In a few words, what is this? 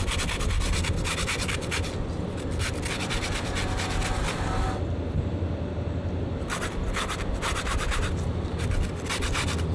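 grater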